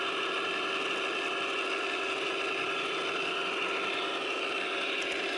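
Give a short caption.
Sampled diesel locomotive sound from a Broadway Limited Imports HO scale GE AC6000CW model's onboard Paragon 2 sound system, imitating the sixteen-cylinder turbo diesel. It runs steadily at an even level with a constant hum.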